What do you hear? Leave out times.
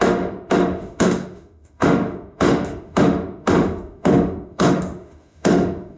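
A hatchet blade striking old vinyl composition (VCT) floor tiles over and over, chipping them loose from the floor.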